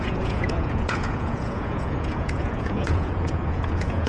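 Pickleball rally: sharp pops of paddles striking the plastic ball and the ball bouncing on the hard court, the loudest about a second in and two fainter ones near the end.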